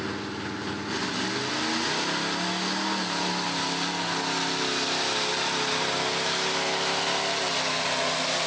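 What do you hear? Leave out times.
Dodge Ram pickup engine idling at the line with a few blips of the throttle.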